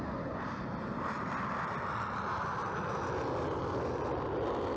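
F-22 Raptor's twin Pratt & Whitney F119 turbofan engines at takeoff power as the fighter rolls down the runway and lifts off: steady jet engine noise that grows slightly louder.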